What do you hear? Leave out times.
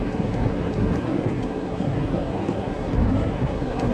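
Road noise inside a car's cabin at expressway speed: a steady low rumble of tyres and engine.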